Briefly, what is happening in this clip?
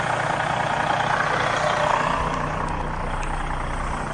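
Diesel engine of a Freightliner Cascadia semi tractor idling steadily with the hood open, a low drone under a hiss.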